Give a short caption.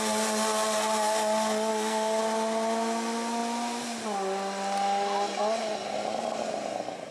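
Small hatchback slalom car's engine revving hard through a cone chicane, its pitch climbing and dropping sharply with each lift off the throttle and gear change, with tyres squealing at times.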